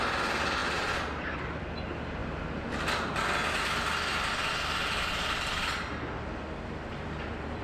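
Heavy construction machinery working: a steady low engine hum, with a harsher whirring mechanical noise that cuts in and out abruptly three times.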